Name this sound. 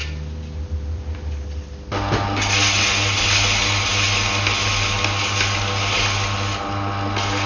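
honing wheel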